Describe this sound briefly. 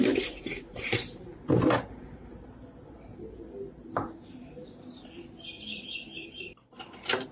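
Several sharp knocks of glassware and a blender jar on a granite countertop.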